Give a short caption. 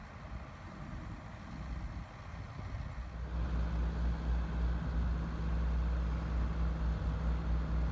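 Heavy diesel engines of a forage harvester and the John Deere tractor running alongside it under steady load, with the hiss of chopped grass being blown into the trailer.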